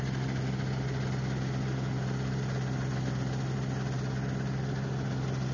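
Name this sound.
tractor engine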